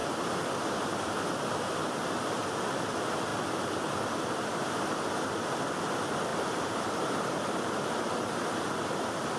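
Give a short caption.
Steady rush of river water pouring over the headworks weir, a dense even hiss with no rhythm.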